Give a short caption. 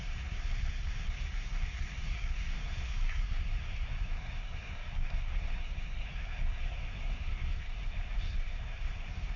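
Rushing airflow of paraglider flight buffeting an action camera's microphone: a steady, heavy low rumble with no break.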